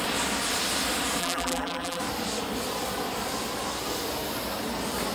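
Gas hand torches used in glassworking, their flames making a loud, steady rushing hiss as they heat the hot glass. The sound starts suddenly just after the beginning.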